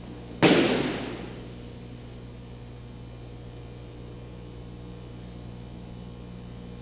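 An aikido partner landing a breakfall on the mat after a throw: one sharp slap about half a second in that dies away over about a second. A steady mains hum runs underneath.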